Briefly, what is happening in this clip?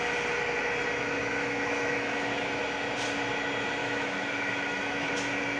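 Single-phase central air-conditioning outdoor unit running, its compressor drawing 21.6 amps, with a steady high whine over the machine noise; the technician says the unit is partially blocked and the compressor overheats and cuts off.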